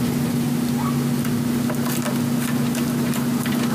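A faint, steady low electrical hum with scattered light ticks as low-voltage wires are twisted together by hand in an AC condenser's control panel.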